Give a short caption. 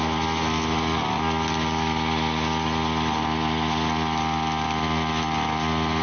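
Backpack brush cutter running at high speed with nylon trimmer line, cutting grass.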